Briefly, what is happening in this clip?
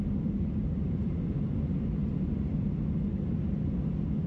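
Steady low drone of an airliner cabin in climb: jet engines and airflow over the fuselage, heard inside the cabin.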